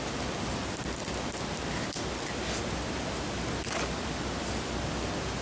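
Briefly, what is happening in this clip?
Wax-paper trading-card pack torn open and crumpled by hand.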